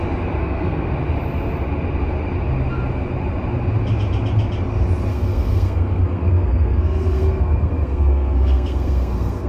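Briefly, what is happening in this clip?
Interior running noise of a JR East E235-series commuter train.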